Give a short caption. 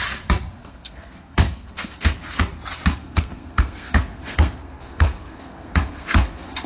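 Basketball bouncing on a concrete patio as it is dribbled.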